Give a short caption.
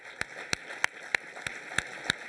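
Applause.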